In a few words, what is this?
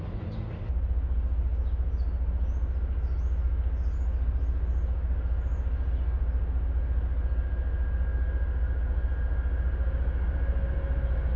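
train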